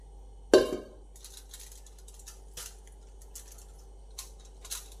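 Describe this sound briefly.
Light clicks and scrapes of a spatula against a steel bowl and a foil-lined tin as cream is poured out and spread.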